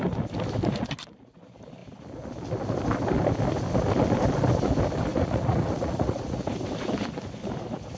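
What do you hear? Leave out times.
Mountain bike riding down a rough dirt singletrack, recorded on a helmet camera: wind buffeting the microphone over tyre noise and the rattle of the bike over roots and ruts.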